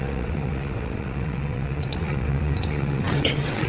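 A few faint computer mouse clicks, some in quick pairs, starting about halfway through, over quiet room tone.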